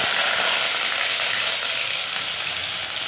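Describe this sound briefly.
Wet chopped asparagus dropped into hot oil in a steel karahi.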